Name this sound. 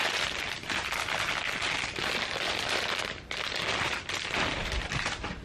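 plastic bag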